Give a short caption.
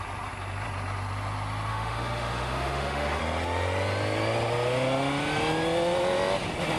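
Suzuki GSX-R ('Gixxer') motorcycle's inline-four engine under way.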